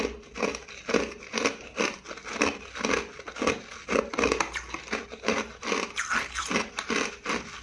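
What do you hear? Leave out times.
Hard clear ice being bitten and chewed: a dense run of sharp cracks and crunches.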